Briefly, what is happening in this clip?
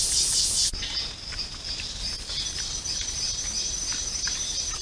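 Night insect chorus trilling high and steadily.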